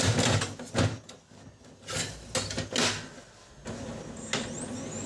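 Plastic clicks and knocks as the cartridge is slid back into a Brother DCP-L2540DW laser printer and the front cover is snapped shut, with a sharp clack about two and a half seconds in. Near the end the printer's motor starts a steady whir.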